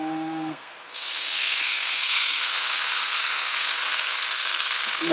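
A slice of bacon goes into a hot buttered frying pan about half a second in and starts sizzling at once, then keeps frying with a steady hiss.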